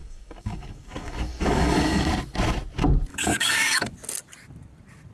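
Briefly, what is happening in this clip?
OSB boards being handled and knocked together as drawer boxes are fitted.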